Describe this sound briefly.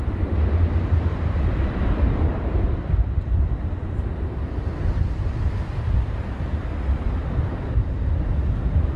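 A four-engine Boeing 747-400 freighter's jet engines at takeoff power through the takeoff roll and climb-out.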